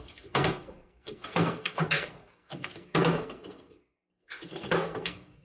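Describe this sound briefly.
Partly filled plastic water bottles flipped and landing again and again on a glass tabletop.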